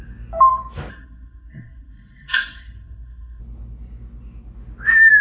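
African grey parrot whistling: a short whistled note about half a second in, a sharp click near the middle, and a loud, longer whistle that falls slightly in pitch near the end.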